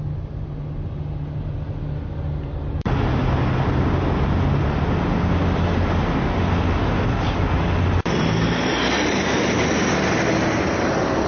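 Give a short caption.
Diesel engines of several semi trucks running as they roll slowly past, a steady low drone with road noise.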